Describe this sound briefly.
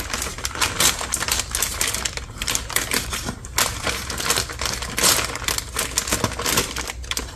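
Shipping bag crinkling and tearing as it is slit open with a pocket knife, with irregular crackles and sharp clicks.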